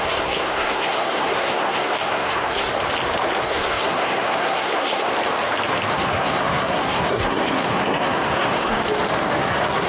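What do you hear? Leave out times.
Torrential downpour of rain pounding on a concrete driveway and gravel yard: a steady, dense hiss of countless drops, growing slightly louder as it goes.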